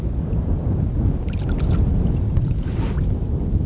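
Low, steady wind rumble on the microphone, with a few small water splashes and drips as a bonefish is held in the shallows beside the boat and lifted out, about one and a half and three seconds in.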